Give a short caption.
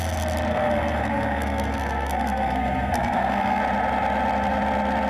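Motorcycle engine running steadily at road speed.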